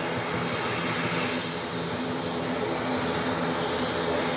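The twin turboprop engines of an ATR 72 taxiing: a steady engine drone with a propeller hum of several held tones over a hiss.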